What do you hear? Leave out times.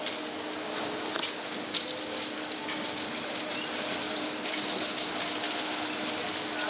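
Steel family coaster car rolling along its track on the slow final run into the station: a steady rolling noise with a constant whine and a few light clicks.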